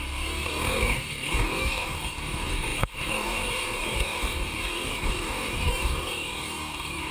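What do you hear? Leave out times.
Dirt bike engine running and revving up and down while being ridden over rough ground.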